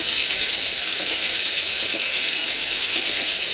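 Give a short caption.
LEGO Mindstorms NXT servo motors driving a Technic tread-link conveyor: a steady high whir of motors and gears over a rapid clicking rattle of the links.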